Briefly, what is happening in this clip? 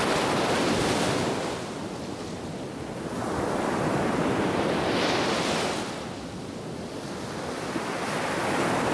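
Small sea waves breaking on a sandy beach and washing up the shore.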